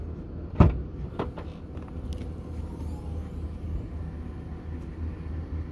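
Nissan Juke tailgate latch releasing with one sharp click about half a second in, followed by a couple of lighter clunks as the tailgate lifts open, over a steady low rumble.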